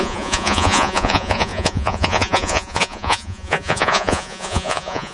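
Rapid, irregular knocks and clattering from inside a car cabin during a crash, many sharp hits close together, thinning out about halfway through.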